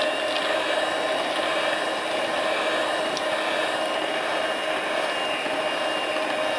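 Electric hand mixer running at a steady speed, beating egg whites and sugar in a stainless steel bowl. A constant motor whine cuts off sharply near the end as it is switched off.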